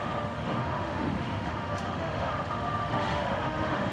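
Heavy foundation drilling rigs running their diesel engines steadily while boring into the ground, a dense continuous machinery noise with a faint steady whine.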